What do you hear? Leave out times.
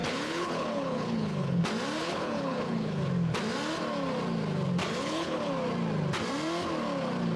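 A vehicle engine revved over and over.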